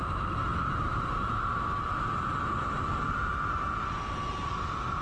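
Wind rushing over the microphone while riding, with a steady high-pitched whine running underneath.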